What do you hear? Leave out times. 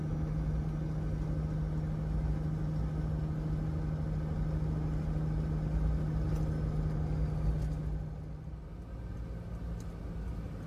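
Diesel engine of a 1998 Peterbilt 379 semi truck heard from inside the cab while driving.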